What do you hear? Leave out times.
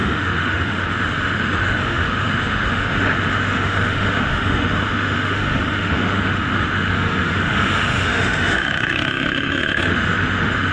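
Motorcycle engine running on the move, with steady wind rush over the microphone.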